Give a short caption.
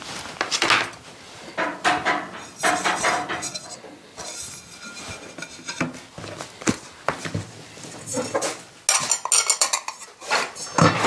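Metal parts (round steel mounting plates, a bolt and small screws) being handled and set down on a wooden workbench, with irregular knocks and clatters.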